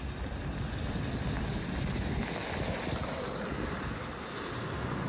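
Road traffic on a highway: a steady noise of tyres and engines, with wind buffeting the phone's microphone.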